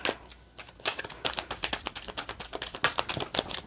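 A deck of tarot cards being shuffled by hand: a rapid run of crisp card flicks and clicks, with a short pause a little under a second in.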